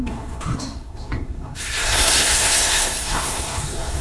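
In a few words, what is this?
sizzling oil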